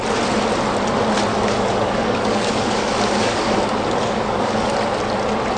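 Passing container ship: a steady low engine hum with the rush of water along the hull, which gets louder about half a second in.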